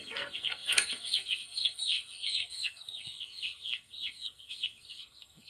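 A flock of young chicks peeping continuously behind a wire coop door: many short, high-pitched, downward-falling cheeps, several a second, overlapping one another. A brief sharp sound stands out about a second in.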